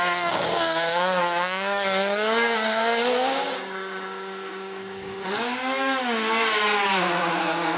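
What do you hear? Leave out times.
Race car engine revving hard through a cone slalom, its pitch climbing and dropping again and again as the car accelerates and lifts between chicanes.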